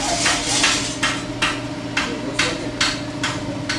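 A hand tool used in a steady rhythm on building work, about two short strokes a second, with a steady low hum underneath.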